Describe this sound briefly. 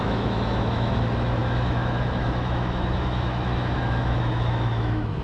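Cabover Peterbilt 362 semi's diesel engine pulling away and working up through the gears: the engine note climbs, breaks off at each shift and climbs again several times. A high whine rides over it and drops out at each shift.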